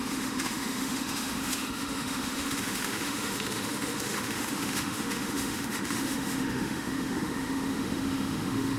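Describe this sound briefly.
Washing machine motor belt-driving a small centrifugal water pump, running with a steady hum.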